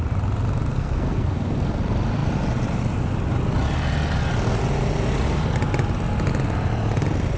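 Yamaha Aerox scooter's single-cylinder engine running steadily on the move, with road and wind noise.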